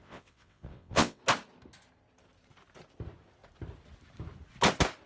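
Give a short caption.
AK-74 rifle firing single shots and pairs at irregular intervals.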